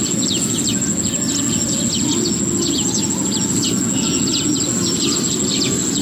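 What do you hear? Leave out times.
Open-field ambience: many quick, falling bird chirps over a steady low rushing noise, with a constant thin high-pitched whine.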